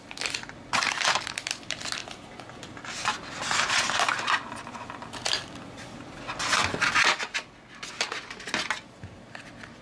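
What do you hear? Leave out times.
Plastic candy-kit wrapper and powder sachets crinkling as they are handled and unpacked, in irregular bursts with short pauses.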